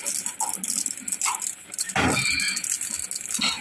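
Aluminium foil crinkling faintly as a small strip is rolled around the end of a wooden skewer, with one louder handling noise about one and a half seconds in.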